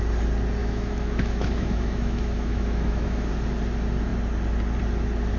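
A steady, low machine hum with several held tones that does not change.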